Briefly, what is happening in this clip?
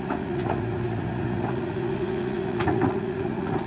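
Case backhoe loader's diesel engine running steadily as the backhoe digs, its note rising and falling slightly under hydraulic load. A few sharp knocks of the bucket against rock and stones.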